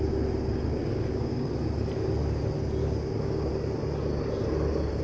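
Steady mechanical hum holding one constant tone over a low rumble, with a faint steady high whine above it.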